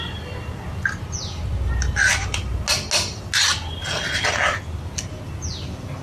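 Metal spoon scraping and clinking in a metal strainer of blended pomegranate pulp, pressing the juice through. There are soft scrapes, then a few sharp clicks about halfway through.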